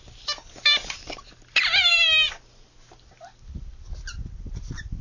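Boston Terrier puppy whining: a short high call about a second in, then a louder, longer whining yelp with a slightly falling pitch. Low rumbling noise follows in the second half.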